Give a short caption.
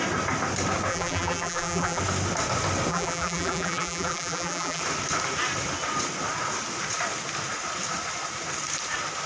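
Metro station escalator running: a steady mechanical rumble with a thin, steady whine over it.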